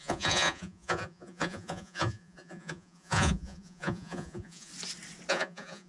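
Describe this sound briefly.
A rusty diecast model car being pried apart by hand: irregular clicks, knocks and scrapes of small metal and plastic parts against each other and the wooden tabletop, with a couple of short pauses.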